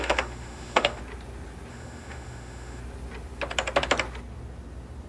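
Typing on a computer keyboard: a quick run of keystrokes at the start, a single keypress about a second in, another quick run just before four seconds, then a few faint taps, over a low steady hum.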